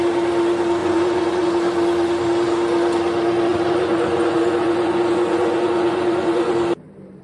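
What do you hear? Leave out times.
Metal lathe running with a steady whine while it machines a steel pin.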